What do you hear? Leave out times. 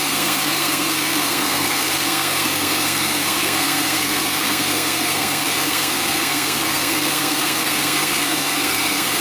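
Band sawmill running steadily with no cut under way: a constant machine drone with a hiss over it, unchanging throughout.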